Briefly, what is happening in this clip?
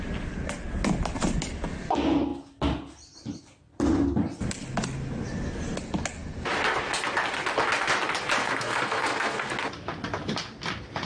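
Children making body percussion: feet stamping on a hard floor and hands clapping, a string of sharp taps and thumps.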